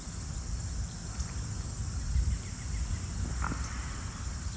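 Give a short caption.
Rural evening ambience: a steady high insect chorus, with short clustered chirps repeating through most of it and a low rumble of wind.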